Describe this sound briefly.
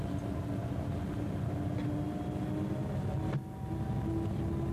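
MCW Metrobus double-decker's Cummins diesel engine running under way, with a whine that rises slowly in pitch.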